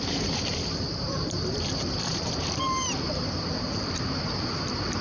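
Steady high-pitched insect drone with a single click about one and a half seconds in and one short, high animal call about three seconds in.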